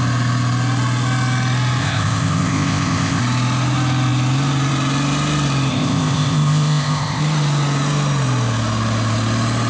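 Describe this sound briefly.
Off-road truck engines working hard through deep mud, held at high revs with slow rises and dips in pitch.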